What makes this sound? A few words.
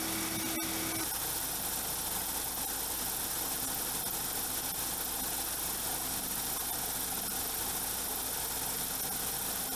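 car engine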